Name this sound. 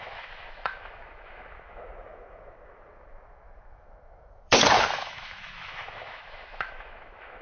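rifle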